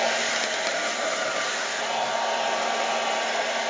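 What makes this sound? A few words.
hair dryer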